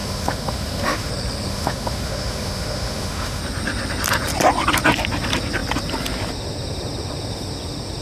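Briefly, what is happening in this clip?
Labrador Retriever panting, over a steady high drone of insects from the fields.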